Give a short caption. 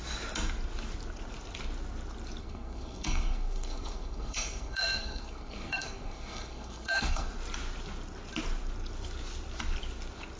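Chopsticks and a ceramic spoon clinking and scraping against ceramic bowls as bowls of noodle soup are stirred and eaten, with scattered clicks and a few sharp, ringing clinks.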